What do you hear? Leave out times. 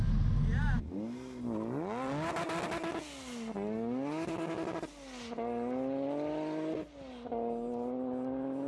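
Honda VTEC engine of a Rotrex-supercharged Mini Cooper accelerating hard, loud inside the cabin, with heavy drivetrain and road noise.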